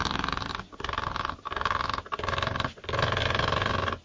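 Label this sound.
chisel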